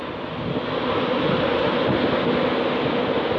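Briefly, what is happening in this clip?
An LNER InterCity 225 train, a rake of Mark 4 coaches led by its driving van trailer, running past on the line.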